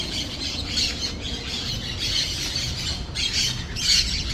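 Birds squawking and chattering in the trees, a busy overlapping chorus of shrill calls.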